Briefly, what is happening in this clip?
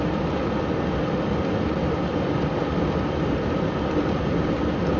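Steady car cabin noise while driving on a snow-covered road: engine and tyre noise heard from inside the car, even and unbroken.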